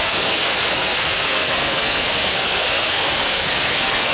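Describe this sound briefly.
Heavy rain falling steadily over a pond and the surrounding bush: a loud, even hiss with no let-up.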